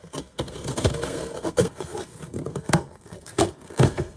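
Scissors cutting through packing tape on a cardboard shipping box, then the box being pulled open, with cardboard and paper packaging scraping and crinkling and several sharp snaps.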